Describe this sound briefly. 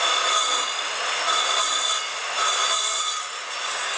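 Evolution RAGE4 chop saw's carbide-tipped blade cutting through a 30 mm square mild steel bar.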